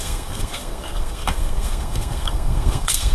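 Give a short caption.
Small hatchet chopping firewood into kindling on a wooden block.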